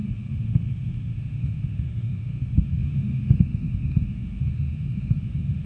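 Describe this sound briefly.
Muffled, steady low underwater rumble picked up by a camera submerged in the water, with scattered faint clicks and ticks.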